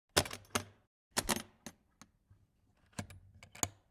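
Sharp clicks and clattering knocks of a metal-edged equipment road case being handled and its lid opened, the lighting gear and cables inside rattling. The clicks come in several quick clusters.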